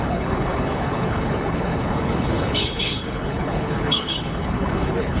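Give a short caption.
Busy road traffic: a steady rumble of cars and buses.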